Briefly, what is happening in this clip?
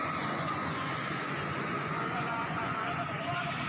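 Busy street traffic: motorcycle and car engines running close by, with a vehicle horn sounding and people talking in the crowd.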